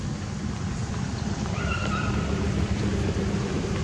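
A young macaque gives one short, steady-pitched high call about two seconds in, over a continuous low rumble.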